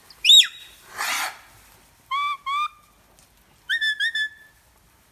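Herding whistle commands to a working dog: a short rising whistle, then a loud sharp whistle that falls steeply in pitch, two short rising whistles, and near the end four quick higher whistles. A brief hiss comes about a second in.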